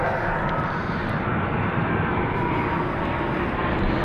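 A steady engine roar with a faint high-pitched whine above it.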